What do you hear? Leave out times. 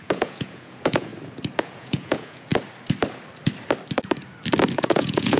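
Aerial fireworks display.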